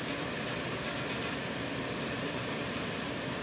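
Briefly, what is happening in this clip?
Automatic disposable (dental) mask-making machine running steadily, a continuous even mechanical noise.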